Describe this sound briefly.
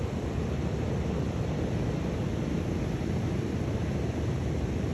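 Four radial engines of a B-17 Flying Fortress running close by as it taxis: a loud, steady engine noise, heaviest in the low end, holding even throughout.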